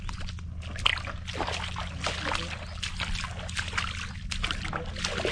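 Shallow water sloshing and splashing with scattered sharp knocks, over a steady low motor-like hum.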